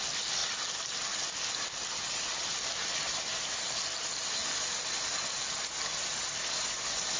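Squid slices sizzling as they shallow-fry in hot oil in a pan: a steady hiss with fine crackling.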